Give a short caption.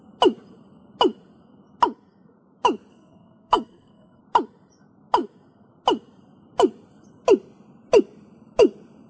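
Male watercock (Gallicrex cinerea) calling.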